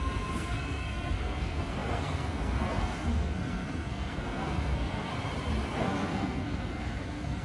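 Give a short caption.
JR E131-1000 series electric commuter train pulling in along the platform and slowing. Its wheels rumble over the rails and its traction motors give several whining tones that shift in pitch.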